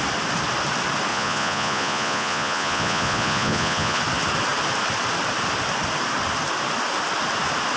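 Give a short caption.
Heavy tropical rain pouring steadily onto concrete paving and a road, an even, unbroken hiss.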